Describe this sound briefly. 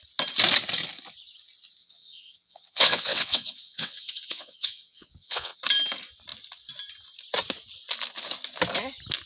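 Dry oil palm fronds rustling and crunching with repeated scraping chops as a pole-mounted palm chisel (dodos) is pushed into frond bases and dragged through cut fronds, in irregular bursts. A steady high insect buzz runs underneath.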